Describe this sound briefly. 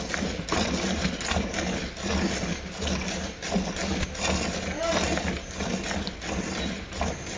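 Cow being milked by hand into an aluminium pail.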